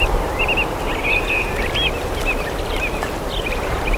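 Outdoor ambience: a small songbird singing short, high trilled phrases again and again over a steady bed of background noise.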